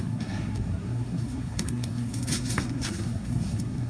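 Soft crinkles and light ticks of a gold foil sheet and washi tape being smoothed and pressed onto cardstock by hand, several brief ones scattered through, over a steady low hum.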